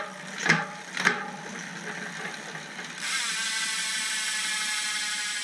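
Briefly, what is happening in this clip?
Bicycle freewheel ratchet: several sharp separate clicks.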